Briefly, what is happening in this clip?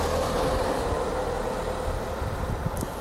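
A car passing by.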